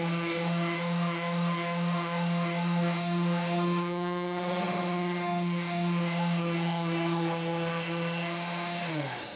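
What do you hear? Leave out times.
A 240-watt quarter-sheet orbital palm sander runs steadily on soft pine crate board with a constant motor hum.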